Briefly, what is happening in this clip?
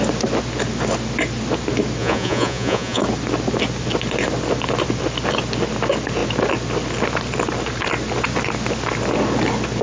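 Close-miked biting and chewing of a chocolate-coated croissant: a steady run of small crunches and crackles from the flaky pastry, with a few louder bites.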